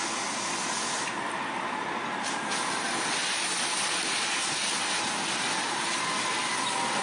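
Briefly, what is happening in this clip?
Fire hose spraying water onto a burning car.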